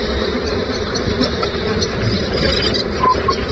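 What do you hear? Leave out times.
Honey bees of a freshly caught swarm buzzing steadily around the entrance of a swarm trap, a low continuous hum.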